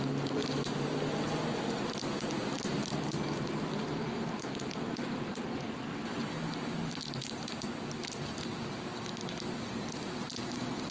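Eastern chipmunk gnawing open a peanut shell held in its paws: small sharp cracks and crunches that come in irregular clusters every second or two, over a faint steady background hum.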